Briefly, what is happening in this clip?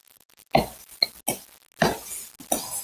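About seven faint, uneven clicks and taps of a stylus on a touchscreen as it draws straight lines.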